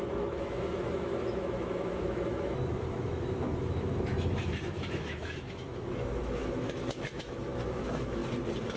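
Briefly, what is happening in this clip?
Battered chicken pieces deep-frying in a large iron kadai of hot oil: a steady, loud sizzle and rumble.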